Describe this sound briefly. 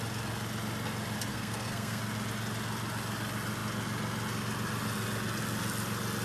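The engine of a Vezdekos TS 1000 self-propelled brush mower runs steadily while it mows rough grass and weeds.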